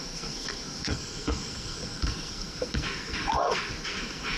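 Chickens: faint scattered sharp taps and clicks, irregular, about one or two a second, with one short chicken call about three and a half seconds in.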